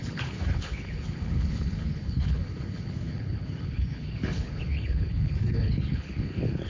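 Outdoor ambience with irregular low thuds and a few faint clicks, over a faint steady high tone.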